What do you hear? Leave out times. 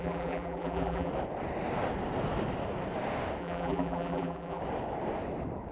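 Wind rushing over an action camera's microphone as a skier descends, mixed with skis running through chopped-up snow.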